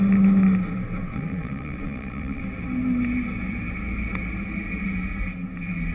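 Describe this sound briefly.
Engine of the vehicle carrying the camera, a steady drone while driving along a street, with occasional light clicks.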